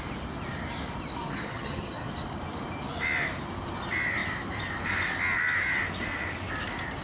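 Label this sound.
bird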